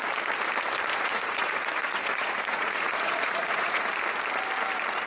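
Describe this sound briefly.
Audience applauding, many hands clapping steadily as the dancers take their bow.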